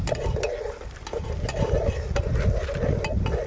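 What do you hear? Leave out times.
Cooking in a pot: a spoon stirring and knocking against the pan, food frying, and utensils clinking.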